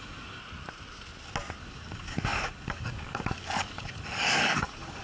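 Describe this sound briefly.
Ride noise picked up by a handlebar-mounted camera on a road bike: a steady hiss of wind and tyres.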